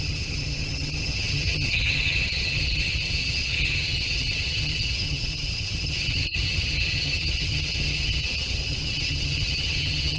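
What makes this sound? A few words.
insects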